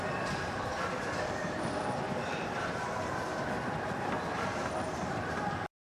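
Treadmill running, a steady mechanical rumble of belt and motor amid more treadmills in use; the sound cuts out for a moment near the end.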